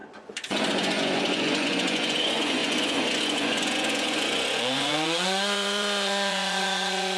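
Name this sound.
chainsaw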